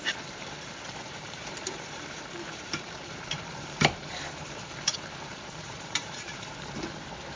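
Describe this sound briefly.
Chicken and vegetables sizzling in a stainless steel skillet over medium heat. A knife, fork and spatula make irregular sharp clicks and scrapes against the pan as the food is cut and stirred.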